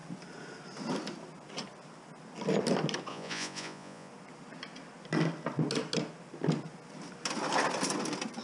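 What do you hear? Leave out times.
Irregular bouts of clattering and knocking from a steel computer case as it is handled and taken apart, its sheet-metal panels and drive cage rattling, with quiet gaps between.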